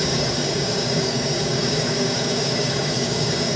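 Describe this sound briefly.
Rain falling steadily: an even, unbroken noise that does not change.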